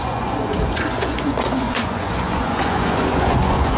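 A bird cooing low, with a few sharp clicks in the middle.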